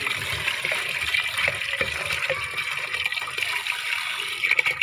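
Thinned epoxy paint pouring in a steady stream from a metal paint can into a larger metal bucket, with a few clicks near the end.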